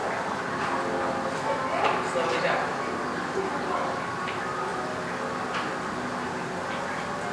Soundscape from hostel window. Lazy sunday, ringing bells, talking, succussion of water from channel and other sound.